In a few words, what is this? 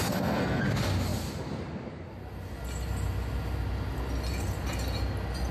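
track machine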